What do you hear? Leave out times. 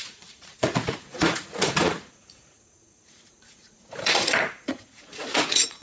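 Irregular clatters, knocks and scrapes of tools and metal objects being handled and moved about, in short bursts with quiet gaps between.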